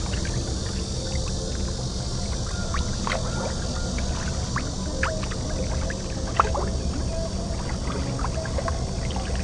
冬山河青龍岸, Yilan County - River Sound
River Sound, Traffic Sound, Opposite the tourist area of sound, Birdsong sound, Cicadas sound, Hot weather
Zoom H6 MS+ Rode NT4